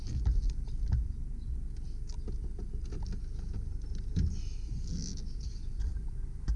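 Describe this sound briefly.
Wind rumbling on the microphone, with irregular clicks and knocks as the Honda del Sol's removable roof panel is handled and set into its rack in the trunk.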